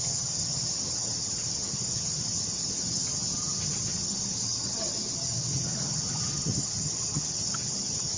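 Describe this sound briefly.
Steady, high-pitched chorus of insects buzzing without a break.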